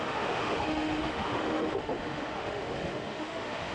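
Seibu 2000 series electric commuter train running past close by: a loud, steady rumble of wheels on rail with a faint steady hum. The level drops a little about two seconds in.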